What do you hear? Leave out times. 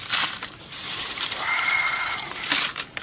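Tortilla chips being crushed by hand in a heap, a dry crackling crunch that comes in irregular surges with a few sharper snaps.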